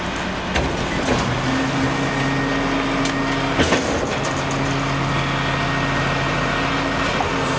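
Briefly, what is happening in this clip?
Rear-loader garbage truck running.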